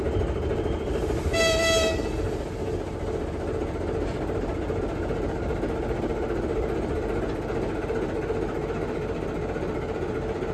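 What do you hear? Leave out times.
TEM18DM diesel-electric shunting locomotive running close by with a string of freight wagons, its engine giving a steady rumble.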